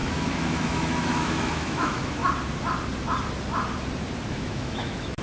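A crow cawing five times in quick succession, over a steady low background hum.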